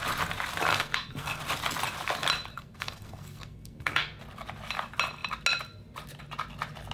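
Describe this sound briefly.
Akoya oyster shells clattering against one another and against a glass bowl as they are rummaged through and picked out.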